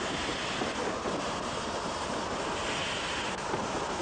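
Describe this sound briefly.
Ex-Réseau Breton steam tank locomotive E327 moving slowly.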